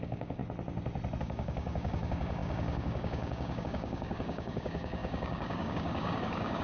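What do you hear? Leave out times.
A two-bladed Bell utility helicopter flying low overhead, its main rotor beating rapidly under a turbine whine.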